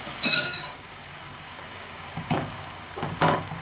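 A metal spoon clinks against a glass bowl of beaten egg about half a second in, with a few more knocks later. Under the clinks there is a faint sizzle of egg cooking in a frying pan.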